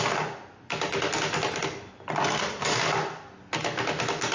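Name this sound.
adding machine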